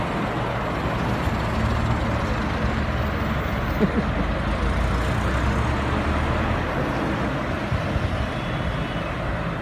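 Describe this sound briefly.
Road traffic.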